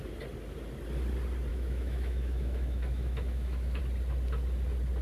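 A deep, steady rumble sets in about a second in and holds on the deck of a working vessel in strong wind, with a few faint ticks over it.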